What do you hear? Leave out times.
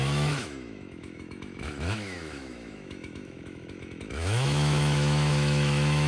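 Two-stroke chainsaw bucking brush.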